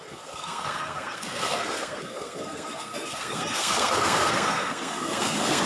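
Waves washing onto the shore, with wind on the microphone; the surf swells louder about three and a half seconds in.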